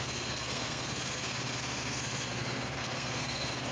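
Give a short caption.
Daewoo hydraulic excavator's diesel engine running steadily while it works on a demolition, with a constant hiss over the engine drone.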